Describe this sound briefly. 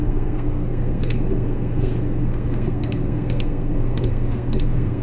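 Computer mouse clicks: about six short, sharp clicks at uneven intervals, over a faint steady low hum.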